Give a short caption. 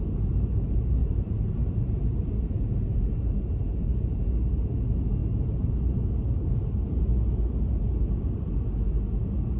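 A car on the move, recorded by a dashcam: a steady, unbroken low rumble of engine and road noise.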